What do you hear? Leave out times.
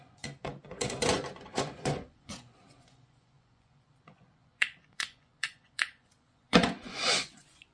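Small plastic miniature parts being handled and fitted together by hand: scattered rustling and rubbing, several sharp little clicks and a short scrape.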